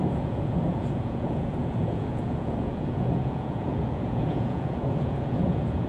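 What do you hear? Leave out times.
Passenger train running at speed, heard from inside the carriage: a steady rumble of wheels on rail with a faint constant hum.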